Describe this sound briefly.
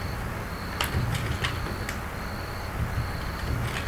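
Computer keyboard being typed on: irregular, scattered keystrokes, a few at a time with pauses between.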